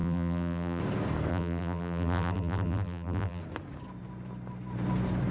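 Fiat 147's four-cylinder engine running through a cheap homemade modified exhaust, heard from inside the cabin while driving. The steady engine note eases off about three and a half seconds in and pulls strongly again about a second later.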